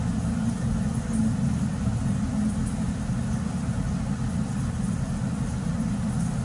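Steady low mechanical hum that does not change, with a few faint steady tones in it.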